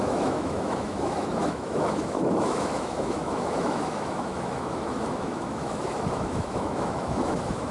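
Wind buffeting the microphone over a choppy sea, a steady rushing with two stronger gusts about two seconds in.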